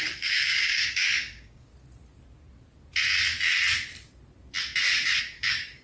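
Scratching and scraping in four short bursts, the second-to-last quickly broken into strokes: a cat's claws raking at a tile floor and the base of a door frame as it paws at its prey.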